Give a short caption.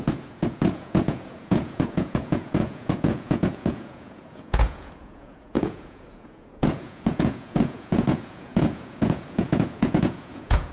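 Aerial firework shells bursting in rapid volleys of sharp bangs.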